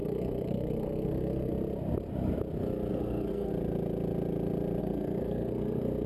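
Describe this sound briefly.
Rental go-kart engine running hard, its pitch rising and falling with the revs.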